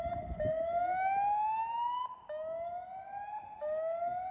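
Emergency vehicle siren, loud, sweeping up in pitch over about a second and a half, then dropping back and rising again, several times over.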